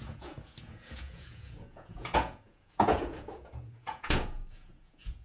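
Kitchen handling sounds: a plastic soda bottle being capped and put away, with a few sharp knocks and bumps like a cupboard or fridge door being opened and shut.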